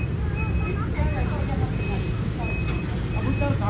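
Street ambience: a steady low traffic rumble, with people talking in the background now and then.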